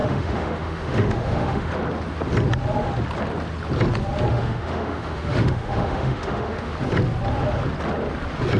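Two-person rowing shell under way at race pace: water rushing along the hull and wind on the microphone, with a rhythmic knock and surge every stroke, about once every second and a half, as the sweep oars work in their oarlocks.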